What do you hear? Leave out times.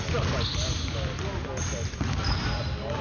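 Basketballs bouncing on a hardwood gym floor, with short high squeaks of sneakers on the court and indistinct voices in the background, all echoing in a large hall.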